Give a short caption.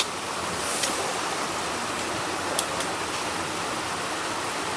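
Steady rush of the Verkeerder Kill's water flowing under ice just above the falls, with a scattering of short sharp clicks.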